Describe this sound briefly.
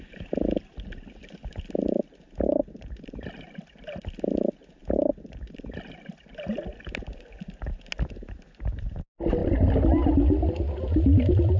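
Muffled underwater gurgling and bubbling picked up by a camera in its waterproof housing: short irregular pulses with a faint hiss between them.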